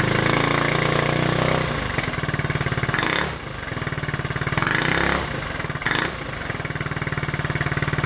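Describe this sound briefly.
Yamaha Cygnus X SR scooter's 125 cc single-cylinder four-stroke engine, breathing through an Over Racing stainless and carbon aftermarket muffler.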